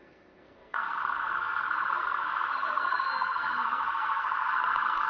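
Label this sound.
police siren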